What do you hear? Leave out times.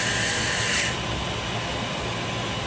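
DEWALT 8V MAX cordless screwdriver driving screws into an RC crawler beadlock wheel: its motor whine wavers in pitch.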